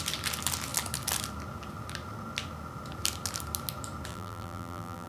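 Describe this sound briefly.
Crinkling plastic film wrapper of a candy-bar multipack as it is picked up and handled.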